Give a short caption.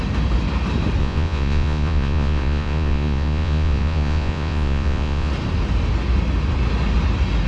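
Long freight train of covered hopper cars rolling past with a steady rumble of wheels on rail.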